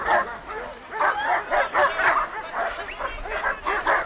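A dog barking and yelping repeatedly in short calls.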